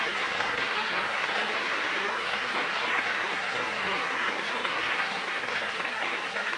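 Large audience applauding steadily, the applause thinning out near the end.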